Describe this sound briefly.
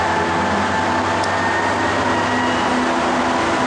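ČD class 854 diesel-hydraulic railcar with steady, high-pitched wheel squeal as it rounds a curve.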